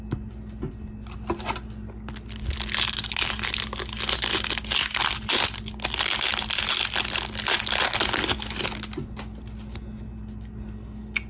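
Foil wrapper of a trading card pack crinkling and tearing as it is ripped open by hand, a dense crackle from about two seconds in until about nine seconds in, followed by a few soft handling clicks as the cards are slid out.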